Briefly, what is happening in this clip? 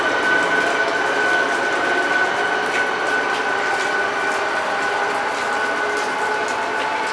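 ČD CityElefant double-deck electric unit pulling away, with a steady high electric whine and lower traction-motor tones rising slowly in pitch as it gathers speed, fading as the train draws off.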